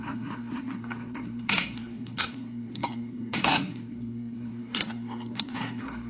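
Scattered small clicks and taps of a screwdriver and screws on a plastic inclinometer housing as the back screws come out and the unit is pulled apart, the loudest knock near the end. A steady low hum runs underneath.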